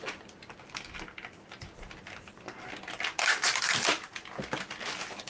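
Thin plastic bag crinkling and rustling as a USB cable is handled in it, with a louder burst of crinkling just past halfway.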